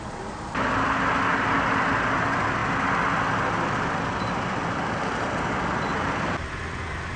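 Steady road traffic noise from cars and their engines, an even wash of sound with no distinct events. It rises abruptly about half a second in and drops back near the end.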